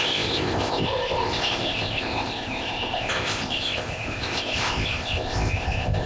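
A flock of small caged birds chirping constantly in quick, high chirps, with wings fluttering in the cage: the birds are restless and eager for the feed being brought to them.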